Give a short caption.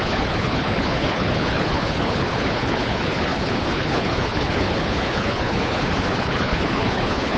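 River white water rushing steadily, an even noise that holds at the same level throughout.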